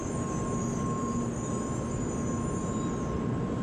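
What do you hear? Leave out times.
N700-series Tokaido Shinkansen bullet train pulling slowly into the platform: an even, steady rush of running noise with a thin steady tone and a faint high hiss.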